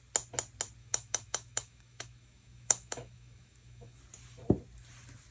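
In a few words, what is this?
tapping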